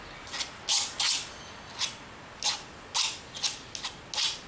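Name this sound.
palette knife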